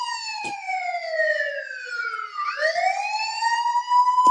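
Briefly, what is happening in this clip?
Police siren wailing.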